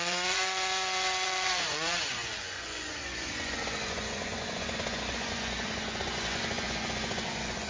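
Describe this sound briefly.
A tractor's diesel engine idling with a low pulsing rumble.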